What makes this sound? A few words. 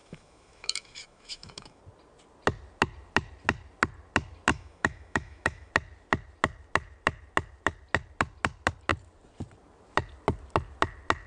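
chisel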